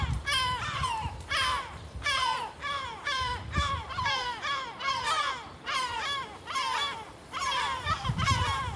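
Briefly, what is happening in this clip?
A flock of gulls calling overhead.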